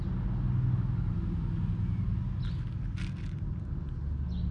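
Steady low engine hum from a motor vehicle running. About three seconds in, a few light clicks from handling the fishing reel's parts.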